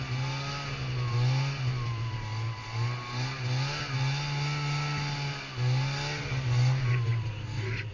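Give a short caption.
Snowmobile engine running under way, its pitch rising and falling with the throttle.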